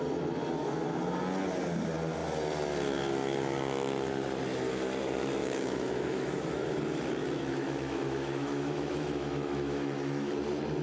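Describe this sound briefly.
500 cc single-cylinder speedway motorcycle engines racing around the oval, their note rising and falling over and over as the riders open the throttle on the straights and ease off through the turns.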